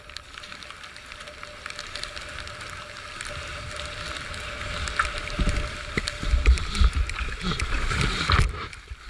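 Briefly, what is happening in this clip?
Kayak running a rapid.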